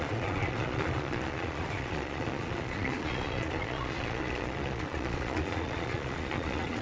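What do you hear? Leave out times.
Heavy rain falling steadily on a wet road and puddled ground, an even hiss of drops and splashes.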